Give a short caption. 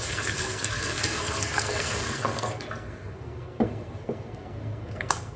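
A glass of water poured into the base of a steel idli steamer pot.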